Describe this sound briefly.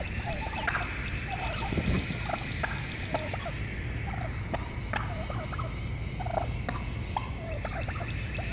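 Turkey calling.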